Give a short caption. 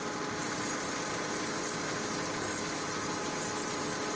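Hunkeler book-making paper line running slowly, at about 70 metres a minute: a steady mechanical din with several held tones, and a low thud now and then.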